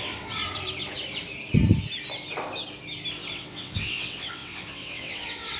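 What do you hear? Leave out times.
Flock of young Australorp chickens clucking and calling, a dense chatter of many short, high calls.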